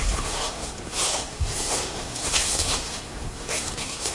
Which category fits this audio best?
Sound effects > Human sounds and actions